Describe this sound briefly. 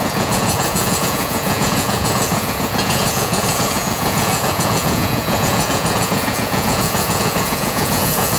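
Indian Railways passenger train passing close by: a steady, loud rumble and clatter of coach wheels running along the rails.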